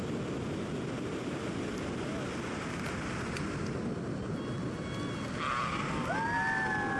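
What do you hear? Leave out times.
Steady rushing noise of wind on the microphone over a whitewater river far below.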